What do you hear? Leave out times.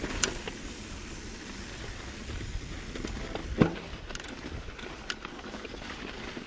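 Mountain bike rolling fast down a dirt and gravel singletrack: a steady noise of tyres on the trail, with scattered rattles and sharp knocks of the bike over rocks.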